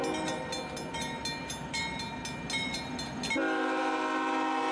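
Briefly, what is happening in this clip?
Norfolk Southern diesel locomotive horn sounding four blasts, long, long, short, long: the standard warning for a grade crossing as the train approaches. Under it a crossing bell rings rapidly and steadily.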